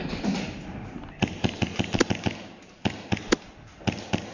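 Hi-Capa gas blowback airsoft pistol firing: a string of sharp cracks in three quick bursts, starting about one and a half seconds in.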